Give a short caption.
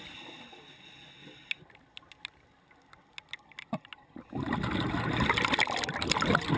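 Scuba diver breathing through a regulator underwater: several loud bursts of exhaled bubbles gurgling out, some in pairs, with a quieter steady hiss between them.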